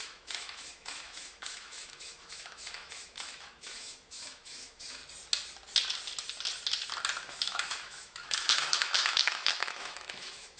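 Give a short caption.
Aerosol spray paint can hissing in short bursts as light grey paint is sprayed onto steel trike parts.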